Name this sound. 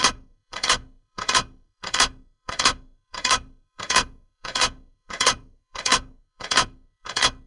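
ticking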